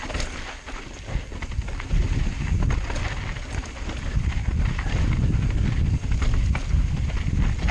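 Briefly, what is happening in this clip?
Mountain bike rattling and rumbling down a rocky trail, tyres crunching over loose stones and the bike knocking over ledges.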